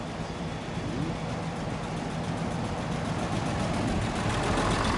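Narrow-gauge railcar pulling into the station and passing close by, its engine running with a steady low hum and the rolling noise growing louder as it nears.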